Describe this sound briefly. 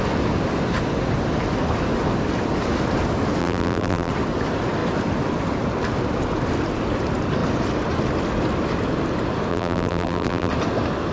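Sea surf and wind making a steady rushing noise, with wind buffeting the microphone.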